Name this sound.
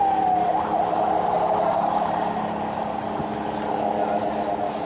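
siren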